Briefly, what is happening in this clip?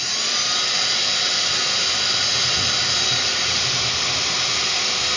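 Cordless drill running continuously, driving a self-drilling screw through an aluminium drip bar into a uPVC door.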